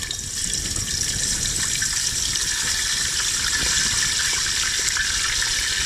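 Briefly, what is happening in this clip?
Seasoned whole fish frying in a pot of hot oil.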